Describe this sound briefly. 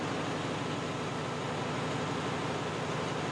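Engine-room din of one of the ship's MAN V20 diesel generator engines running steadily under part load, a dense, even drone with a fast firing rhythm and a ventilation hum.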